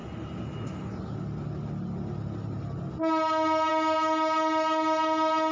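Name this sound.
locomotive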